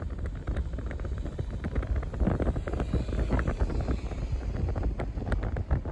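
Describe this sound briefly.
Wind buffeting the microphone of a moving car, over the low rumble of the car and its tyres on hard beach sand.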